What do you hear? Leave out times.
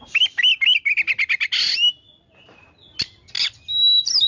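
Oriental magpie-robin (kacer) singing loud bouts of rapid trilled and whistled phrases, some notes gliding downward.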